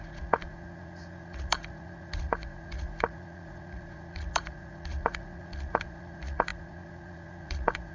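A series of about nine sharp clicks, irregularly spaced a little under a second apart, one for each move as a chess game is stepped through on a computer, over a steady electrical hum.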